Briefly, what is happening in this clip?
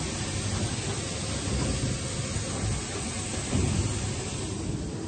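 Multi-station automatic screen printing and hot stamping machine for perfume bottles running.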